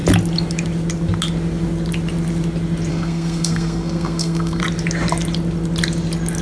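Wet squelching and sticky, irregular smacks of a bare hand rubbing thick marinade into chicken pieces in a bowl, over a steady low hum.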